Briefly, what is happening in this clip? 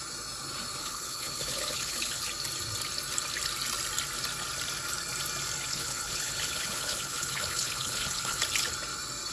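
Kitchen tap running onto mallow leaves being rinsed in a plastic colander, a steady splash of water.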